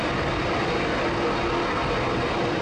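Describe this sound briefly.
Boeing 747-400ERF jet engines running.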